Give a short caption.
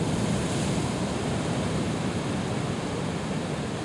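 Heavy ocean surf crashing against a rocky shoreline: a continuous rush of churning water that swells louder several times as individual waves break and throw up spray.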